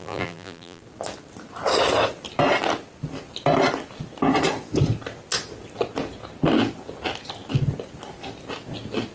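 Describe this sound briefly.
Close-miked chewing and mouth sounds of someone eating flat rice noodles (kwetiau), coming in irregular short bursts with a few sharp clicks among them.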